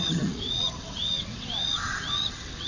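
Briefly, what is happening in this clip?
A bird calling.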